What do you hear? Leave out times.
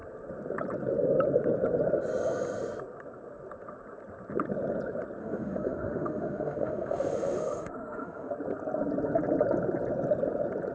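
Scuba regulator breathing recorded underwater.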